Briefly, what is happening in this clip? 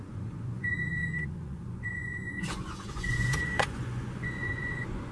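Toyota Sienna dashboard warning chime: one short high beep.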